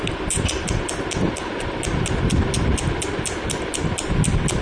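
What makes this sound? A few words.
clicking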